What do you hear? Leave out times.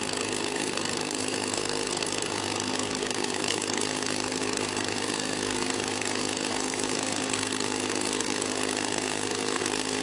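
Saito 91 four-stroke glow engine of a model P-51 Mustang, freshly overhauled, running steadily at one speed without revving.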